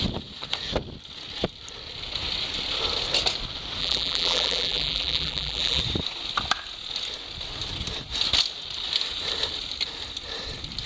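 Downhill mountain bike rattling and clattering over cobblestones and stone paving at speed, with sharp knocks from the bike's impacts and a steady rush of wind on the microphone.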